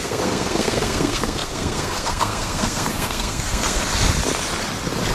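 Steady rush of wind over a body-worn camera's microphone as skis slide over groomed snow, with a brief low rumble near the end.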